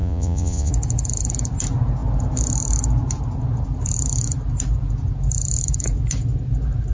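Vintage Gruen Precision 17-jewel mechanical watch being wound at the crown, its winding ratchet giving faint bursts of rapid clicks about every one and a half seconds, with a few single clicks between them.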